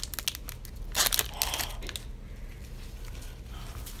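Foil card-pack wrapper crinkling and tearing in two short bursts in the first second and a half, followed by quieter handling of the packaging.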